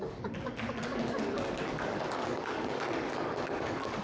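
Audience of children clapping and cheering, the noise swelling over the first second and then holding steady.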